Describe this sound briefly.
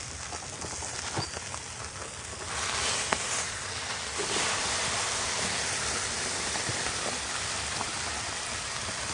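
Burger frying in a small frying pan, sizzling steadily, with grease popping in scattered sharp crackles.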